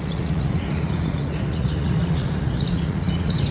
Birds heard include wren (loudest) chiffchaff and chaffinch.